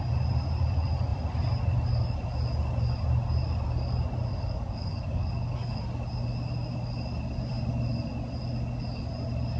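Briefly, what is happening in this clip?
Night insects trilling without a break at one high, slightly pulsing pitch, over a steady low hum.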